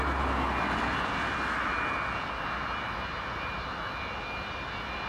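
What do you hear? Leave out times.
Antonov An-124's four D-18T turbofan engines running at taxi power.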